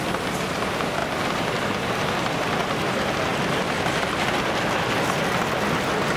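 Large-scale model trains rolling along the layout's track: a steady, even rumble and rattle of wheels on rail with faint light clicks, over the busy hum of a crowded exhibition hall.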